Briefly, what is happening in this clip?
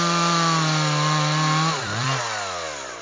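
Two-stroke chainsaw cutting through a felled tree trunk.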